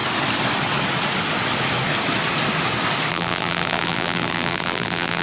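A loud, steady, even rush of water, cut in and out abruptly.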